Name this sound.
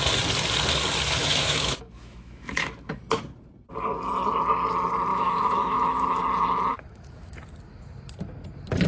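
truck door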